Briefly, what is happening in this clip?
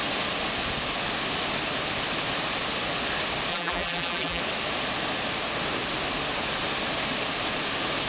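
Small creek waterfall pouring over a rock ledge into a pool, heard close up: a steady, even rush of falling water.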